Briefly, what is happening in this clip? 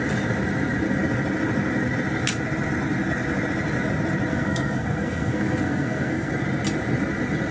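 Propane burner running under a large aluminium crawfish boil pot as the water heats toward a boil.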